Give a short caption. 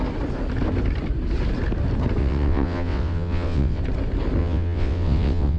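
Pivot Shuttle e-mountain bike descending a dirt forest singletrack: tyres rumbling over the ground and the bike's parts rattling and knocking over bumps, with wind buffeting the microphone.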